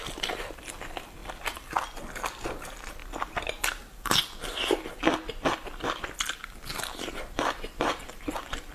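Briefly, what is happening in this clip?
Close-up crunchy chewing and biting of crisp fried food, picked up by a clip-on mic: a dense, irregular stream of crackling crunches with wet mouth sounds.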